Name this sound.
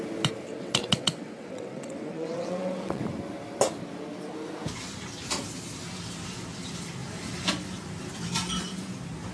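wok spatula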